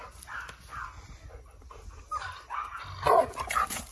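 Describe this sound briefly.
An excited Cavalier King Charles Spaniel puppy making a run of short, high-pitched whines and yips in rough play, the cat-like cries it gives at the peak of excitement.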